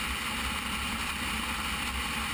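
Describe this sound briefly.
Motorcycle riding at speed, heard from the bike itself: a steady rush of wind noise over the engine.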